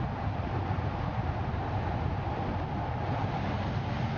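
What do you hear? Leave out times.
Steady roar of wind and tyre noise as a 2002 Audi S4 drives at speed, heard through a camera microphone mounted on the outside of the car.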